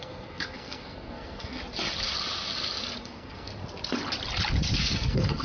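Water splashing and trickling from a plastic mug onto a wet tiled floor. A steady pouring hiss starts about one and a half seconds in, with heavier, irregular splashing and knocks near the end.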